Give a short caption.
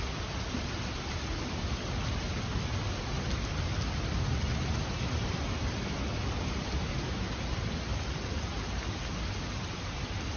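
Heavy downpour of rain hissing steadily.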